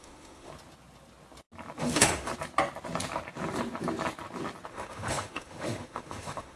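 Squash cubes simmering faintly in water in a stainless steel pot. About one and a half seconds in, a slotted metal spatula starts stirring them, with irregular clicks and scrapes of metal on the pot over the bubbling.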